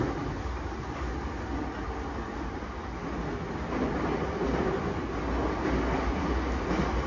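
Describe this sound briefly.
E233 series 5000-subseries electric train running at speed, heard from inside the carriage: a steady heavy rumble of wheels on rail, with a few faint clicks.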